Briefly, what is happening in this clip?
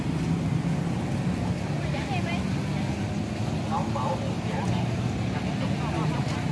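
Busy street ambience: scattered chatter of many people over a steady low rumble of road traffic and motorbikes.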